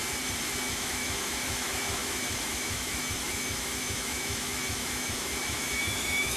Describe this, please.
Washing Machine Rinse, Empty, Spin
Washing machine rinsing, emptying out and doing a spin cycle.
domestic-appliances, rinsing, spin, spin-cycle, washing, washing-machine, water